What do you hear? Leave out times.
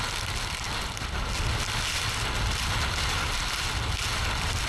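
Wind buffeting a camera microphone lying in snow.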